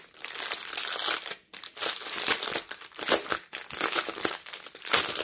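Clear plastic packaging bag crinkling as it is handled and turned in the hands: a continuous crackle with a short pause about one and a half seconds in.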